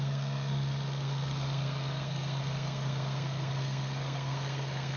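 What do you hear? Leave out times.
International Harvester farm tractor's diesel engine running under heavy load as it pulls a weight-transfer sled, a loud steady drone.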